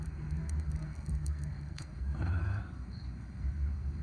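A ripe red hybrid chili pepper snapped in half between the fingers: a few faint clicks, then one sharp snap about halfway through.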